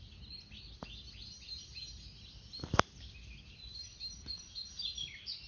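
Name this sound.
flying insect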